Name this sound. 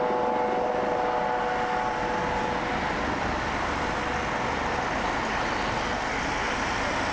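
helicopter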